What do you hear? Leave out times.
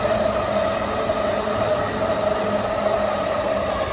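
JR Chuo Line Rapid commuter train passing through the station without stopping.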